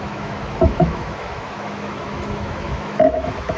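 Metal engine parts knocking and clinking as removed pistons are handled and set down. A couple of knocks come about a second in, then a cluster of ringing clinks from about three seconds in, the first of these the loudest.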